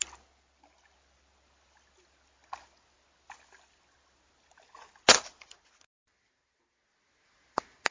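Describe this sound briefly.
Scattered sharp knocks and splashes as a hooked fish thrashes at the surface and is netted and brought onto the aluminium deck of a boat.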